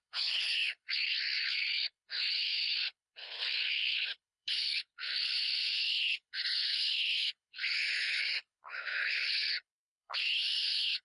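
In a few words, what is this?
mongoose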